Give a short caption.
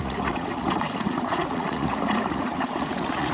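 Water splashing and trickling as a large lift net is hauled up out of a pond, a steady noisy patter with many small irregular drips.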